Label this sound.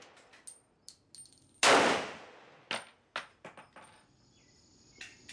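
pistol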